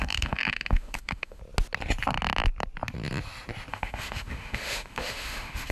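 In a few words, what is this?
voices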